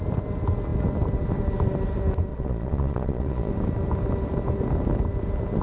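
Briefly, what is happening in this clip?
Tyre rumble on a concrete path with a steady, even whine from the ride's electric motor. Small ticks here and there over the rolling noise.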